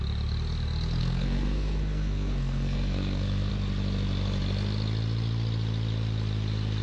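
Toyota rock buggy's engine running under load as it crawls up a rock ledge. The revs rise and fall with the throttle, climbing again about two-thirds of the way through.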